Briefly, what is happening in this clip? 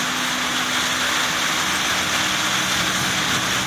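New Holland 8070 tracked combine harvester running steadily while cutting rice: a constant diesel engine drone with an even rushing noise from the working machinery over it, growing a little louder as it comes closer.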